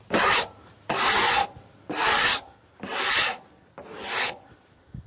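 Five rasping scraping strokes on freshly sawn oak boards, about a second apart, then a pause with lighter handling knocks near the end.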